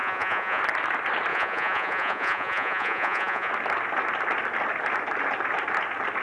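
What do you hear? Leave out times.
A large audience applauding: dense, steady, loud clapping.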